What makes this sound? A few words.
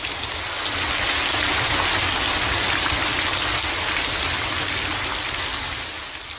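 rain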